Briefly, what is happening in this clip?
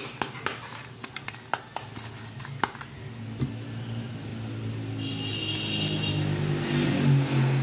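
Small plastic toys being handled, with sharp clicks and taps such as toy phone buttons being pressed.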